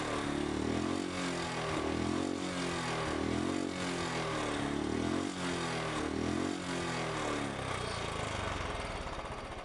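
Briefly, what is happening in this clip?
Royal Enfield Bullet 350 ES single-cylinder engine running through its stock silencer, just started.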